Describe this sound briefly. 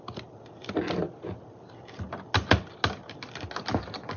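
Irregular plastic clicks and knocks of model railway coaches and engines being handled, shifted and coupled on the track.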